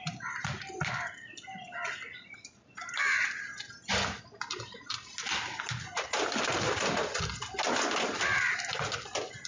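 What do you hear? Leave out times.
House crows calling while they feed.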